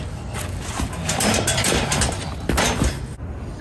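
Several sharp knocks and clanks from a four-wheel steel garden cart with two people standing on its deck, the loudest about one and a half seconds in.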